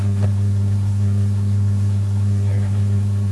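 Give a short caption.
Steady low electrical hum, a constant drone made of two strong low tones with fainter higher overtones.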